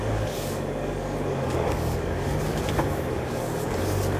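Ford Bronco's engine pulling under load at crawling speed as the Bronco makes a second attempt over a trail obstacle with its rear differential locked: a steady low drone that swells and eases a little.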